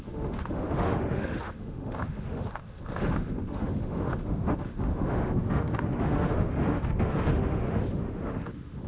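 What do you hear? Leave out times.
Gusting wind buffeting the camera microphone in a heavy rumble that rises and falls, with footsteps on the dry leaf litter of a dirt trail.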